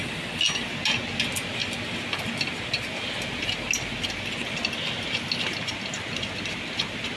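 Steady running noise of machinery with a few sharp metallic clicks and taps from metal parts being handled, the two loudest close together at about half a second in.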